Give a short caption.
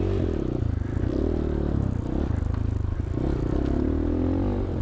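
250cc single-cylinder four-stroke dirt bike engine (GPX Moto FSE 250) running under riding load, its revs rising and falling with the throttle.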